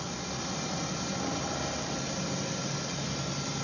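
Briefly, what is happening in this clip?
Loud, steady machinery noise from hydraulic steering gear running: a constant hum made of several steady tones over a hiss, with no change or stop.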